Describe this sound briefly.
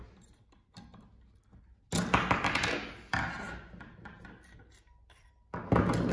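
Metal parts of a hand blind-rivet tool clicking, clinking and knocking against each other and on a tabletop as the tool is taken apart, in irregular bursts.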